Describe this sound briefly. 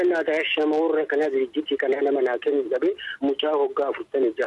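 Only speech: a voice talking without pause in a radio news broadcast in Afaan Oromoo, with the thin, narrowband sound of radio.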